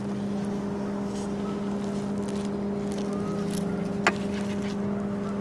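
A steady low machine hum with one higher overtone, unchanging throughout, and one sharp click about four seconds in.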